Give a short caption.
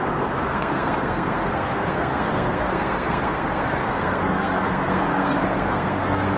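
Steady background rumble of distant road traffic, with frequent short, high chirps of small birds throughout.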